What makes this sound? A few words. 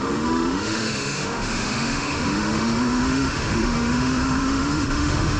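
dirt bike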